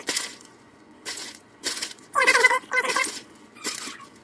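Plastic bag of shredded cheese crinkling and shaking in short bursts as cheese is sprinkled over hard taco shells. Two short high-pitched cries come in about halfway through.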